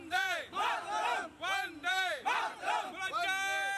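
A group of men shouting slogans together in short, rhythmic shouts, several voices at once. Near the end one long, steady note is held.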